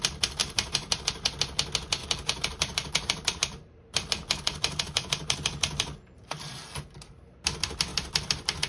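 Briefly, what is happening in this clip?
1967 Smith-Corona Corsair Deluxe manual portable typewriter. First a scatter of clicks as a sheet of paper is wound into the platen.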